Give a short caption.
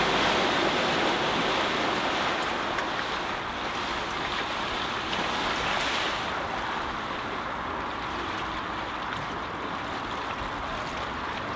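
Wind buffeting the microphone over a steady wash of water, with a motor cruiser's diesel stern-drive engine running at a distance underneath.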